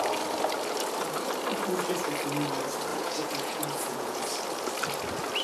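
Steady trickling, rushing water noise, even throughout with no clear single events.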